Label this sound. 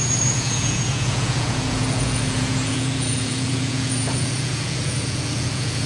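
drone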